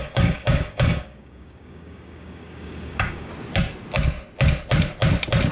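Hammer blows on a roller guide wheel of a DeWalt wet tile saw's trolley, knocking the worn wheel off its stud: five quick strikes, a pause of about two seconds, then seven more.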